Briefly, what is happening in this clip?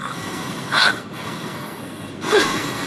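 A person gasping.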